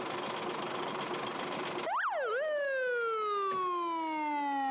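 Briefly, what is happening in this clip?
Fire tanker truck's engine running.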